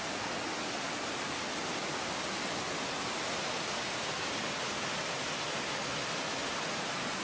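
Waterfall rushing steadily, an even hiss of falling water.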